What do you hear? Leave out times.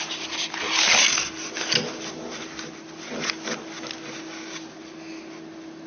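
Close handling noise as a cardboard pencil box and pencils are picked up and moved about on a glass tabletop: rustling, scraping and clicks.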